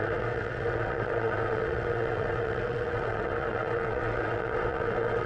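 Realistic DX-160 shortwave receiver playing band noise through its speaker: steady static and hiss with a low hum and a steady tone underneath. It cuts off abruptly at the very end as the set is switched off.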